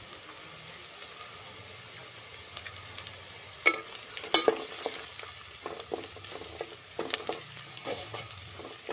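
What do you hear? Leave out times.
Sliced onions, garlic and dried red chillies frying in oil in an aluminium pot, sizzling lightly.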